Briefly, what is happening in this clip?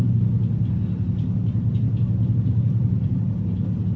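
An electrical appliance running with a steady low hum.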